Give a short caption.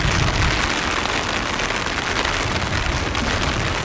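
Steady rain falling: an even hiss of drops with no distinct events.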